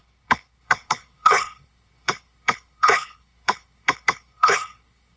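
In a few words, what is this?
percussion beat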